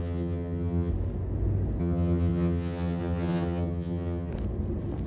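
Steady low rumble of a police patrol car's engine and road noise, heard from inside the cabin.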